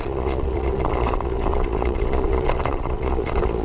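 Steady riding noise on a bicycle-mounted action camera: a constant low rumble of wind and tyres on the concrete path, with light rattles and clicks from the bike.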